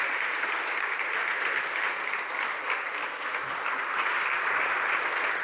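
Audience applauding steadily at the end of a conference talk.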